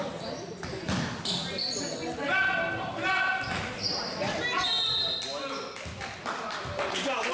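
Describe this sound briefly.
A basketball being dribbled on a hardwood gym floor while players and spectators talk and call out, all echoing in a large gymnasium.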